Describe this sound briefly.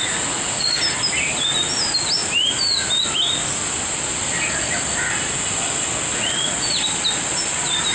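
Oriental magpie-robin singing: a long, varied run of short, quick whistled notes, over a steady high-pitched hiss.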